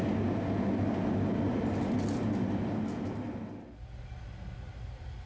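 Sunrise Seto sleeper train, a 285 series electric multiple unit, running at speed: steady running noise that is loud for about four seconds, then drops to a quieter low rumble.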